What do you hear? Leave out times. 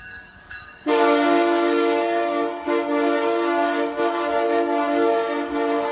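Nathan Airchime K3HA three-chime locomotive air horn blowing its chord.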